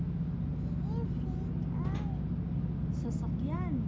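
Passenger train carriage heard from inside: a steady low rumble and hum, with a few soft voice sounds over it.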